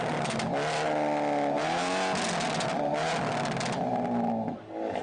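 Hyundai Elantra N's turbocharged 2.0-litre four-cylinder revved hard through its exhaust and held at high revs, the pitch wavering and stepping, with crackles and pops mixed in, before dropping back near the end.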